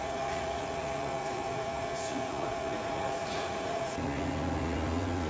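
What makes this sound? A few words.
machine hum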